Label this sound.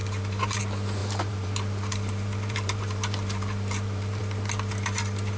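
hand handling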